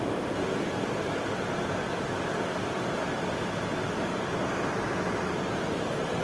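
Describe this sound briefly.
Cabin noise inside a moving BKM 32100D electric trolleybus.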